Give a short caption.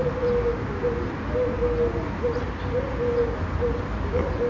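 A bee buzzing in short on-and-off stretches as it flies about close to the ground, its pitch bending now and then.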